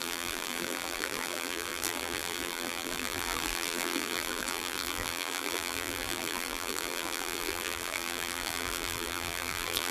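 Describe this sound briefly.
Shallow river water running over rocks.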